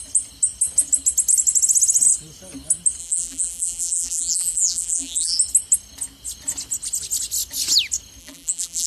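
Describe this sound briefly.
Bananaquits singing in a territorial dispute.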